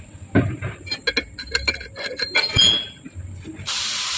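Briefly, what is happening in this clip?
A metal tool tapping and scraping on a freshly welded steel shaft: a quick string of clinks.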